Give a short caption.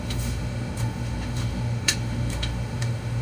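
Metal spoon and fork clinking and scraping on a ceramic plate while scooping rice: a scatter of sharp clinks.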